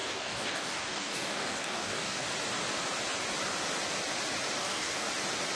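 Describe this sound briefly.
Steady rush of water noise, even and unchanging, with a few faint ticks.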